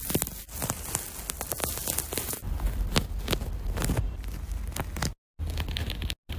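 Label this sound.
orange peel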